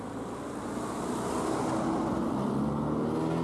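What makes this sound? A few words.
car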